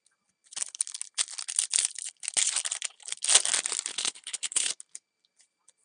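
Foil wrapper of a 2012 Topps football card pack being torn open and crinkled: a dense crackle that starts about half a second in, runs for about four seconds, and stops suddenly.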